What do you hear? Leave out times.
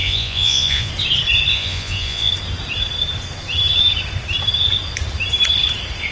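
Small birds chirping and singing in quick overlapping phrases over a low steady hum. It comes in two stretches.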